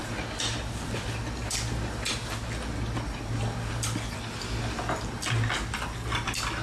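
Sparse, irregular light clicks of chopsticks and a spoon tapping against bowls and a serving platter while eating, about eight in all, over a low steady hum.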